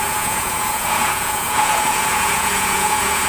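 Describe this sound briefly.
Large vertical band saw ripping a thick timber slab lengthwise, running with a steady whine over the rasp of the blade in the wood.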